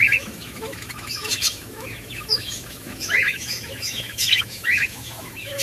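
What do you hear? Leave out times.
Budgerigars chirping: many short, quick chirps scattered throughout.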